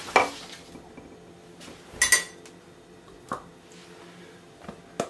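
Kitchenware being handled while flour is measured out: a few separate knocks and clinks, the loudest one with a short metallic ring about two seconds in, and a quick run of knocks near the end.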